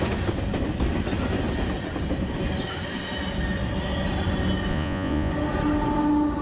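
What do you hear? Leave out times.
Union Pacific empty coal train rolling past: the cars rumble over the rail with clicking wheels at the rail joints and short, faint wheel squeals.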